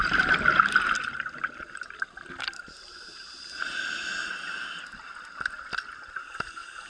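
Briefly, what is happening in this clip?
Scuba regulator breathing heard underwater.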